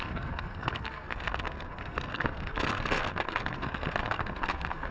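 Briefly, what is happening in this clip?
Noise of riding along: steady wind and rolling rumble on the camera's microphone.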